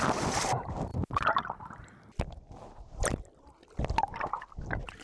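Sea water splashing and sloshing around swimmers in choppy waves. A rushing wash of water cuts off suddenly about half a second in, followed by irregular splashes and gurgles.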